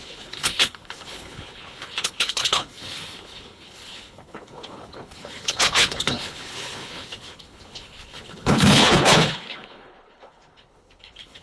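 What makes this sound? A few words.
rifle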